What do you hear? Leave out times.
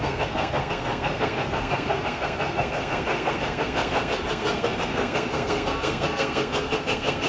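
A train clattering steadily along its rails.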